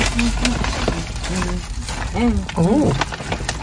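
Plastic food bags rustling and crinkling as hands rummage in a soft cool bag, with quiet voices in the background.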